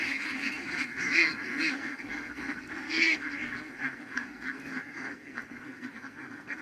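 A large flock of domestic ducks quacking together in a constant chatter, with a few louder calls standing out in the first few seconds.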